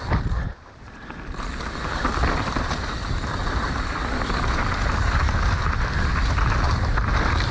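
Mountain bike descending a dirt trail at speed: wind rushing over the microphone mixed with tyres rolling and rattling over the dirt. The sound drops briefly about a second in, then builds steadily as the bike picks up speed.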